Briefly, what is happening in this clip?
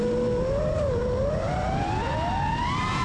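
FPV quadcopter's brushless motors whining.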